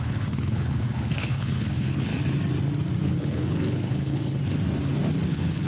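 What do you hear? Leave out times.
Several Honda Win motorcycles idling together, a steady engine note with no clear revving.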